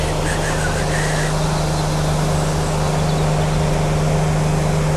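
A steady low hum of a running motor, at one unchanging pitch, over a constant rushing outdoor noise.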